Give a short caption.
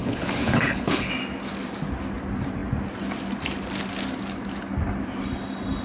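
Cardboard box flaps being handled and pulled open by hand.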